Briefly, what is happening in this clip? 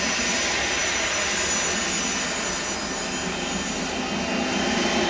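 Cessna Citation Latitude's twin Pratt & Whitney Canada PW306D1 turbofan engines at taxi power. A steady high whine sits over a rushing hum, growing steadily louder as the jet taxis up to and past the listener.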